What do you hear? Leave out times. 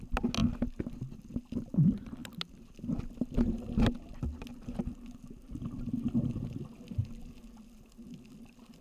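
Muffled underwater sound heard through a camera's waterproof housing: water swishing and gurgling in uneven swells, with many scattered sharp clicks.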